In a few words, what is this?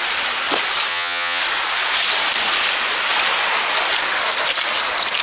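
stream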